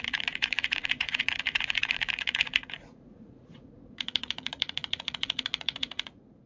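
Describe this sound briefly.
Typing on a Metakey TENET70 mechanical keyboard with lubed Alpaca v2 linear switches, a polycarbonate plate and GMK keycaps: rapid keystroke clacks in three runs.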